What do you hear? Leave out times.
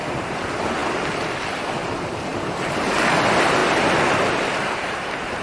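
Ocean waves breaking on a beach.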